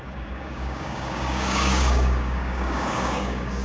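Engine and tyre noise of a moving car heard from inside the cabin, steady underneath, with a swell of rumble and rushing about two seconds in as another car passes close alongside.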